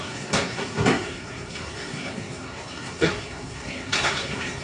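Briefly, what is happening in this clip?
Metal pots and utensils clattering: scattered knocks and scrapes.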